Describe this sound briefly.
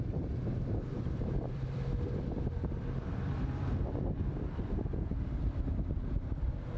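Land Rover Discovery 1's 3.9-litre V8 petrol engine running under load as the truck works through a muddy ditch, with wind buffeting the microphone.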